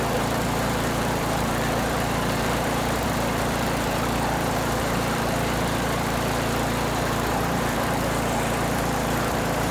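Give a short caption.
Single-cylinder 8 hp Tecumseh engine on a Toro 828LE snowblower running steadily at full throttle while the main jet mixture screw on its carburetor is turned to tune the fuel mixture.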